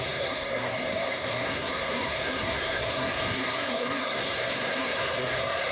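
Electric motors and propellers of a six-engined radio-controlled model Junkers Ju 390 running as it taxis on grass: a steady whirring hum of several tones that shift slightly in pitch, growing slowly louder as the model comes closer.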